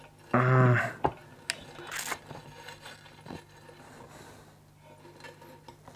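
A short hummed vocal sound about half a second in, then a few soft clicks and scrapes as a xaxim tree-fern fibre panel is pushed and shifted inside a small glass tank.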